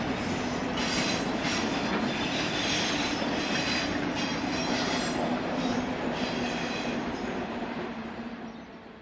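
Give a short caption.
A Class 56 diesel locomotive hauling a long train of hopper wagons past, growing steadily louder as it comes close.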